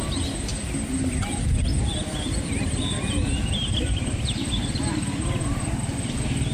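Several birds chirping with short notes that glide up and down, over a low rumble, with a louder bump about a second in.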